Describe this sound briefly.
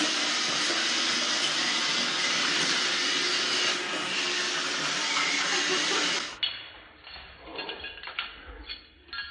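Robot vacuum running under a riding pug, a steady whirring hiss with a few light clinks.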